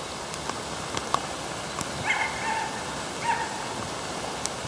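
A dog giving short high yips, a little after two seconds in and again about a second later, with a few sharp clicks in between.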